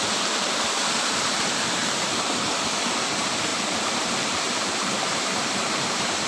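Steady rush of water from a pond's outflow cascading into a small pool.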